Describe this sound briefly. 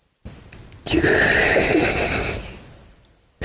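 A single click.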